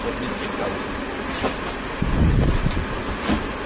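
Cardboard saree boxes and plastic-wrapped packets being handled and shifted, with a few short crinkles and a louder scuffing shuffle a little past halfway, over a steady low background rumble.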